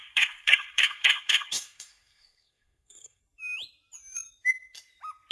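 Bird chirps repeated three or four times a second for about two seconds, then after a short pause a few scattered high whistles, one sharply rising.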